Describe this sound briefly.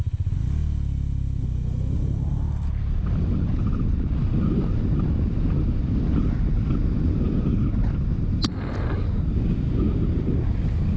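Motorcycle engine running as the bike rides a rough dirt trail, heard from a camera mounted on the bike.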